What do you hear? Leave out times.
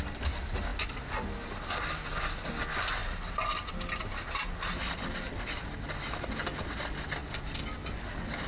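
Paper towel rubbing over sandblasted tinplate toy-truck parts as they are wiped clean with acetone.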